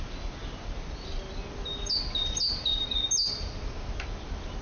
Sound effects > Animals
250427-16h04 Gergueil - Great Tit singing
Subject : A Bird Date YMD : 2025 04 27 16h04 Location : Gergueil France. Hardware : Zoom H5 stock XY capsule. Weather : Processing : Trimmed and Normalized in Audacity.
2025, msange, Outdoor, Spring, Zoom, April, Great, tit, Ambience, Village, bird, XY, Gergueil, Rural, H5